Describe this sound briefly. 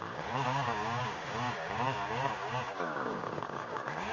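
Chainsaw with a new chain ripping lengthwise through an ironwood (ulin) log, the engine running under load, its pitch wavering up and down as it cuts.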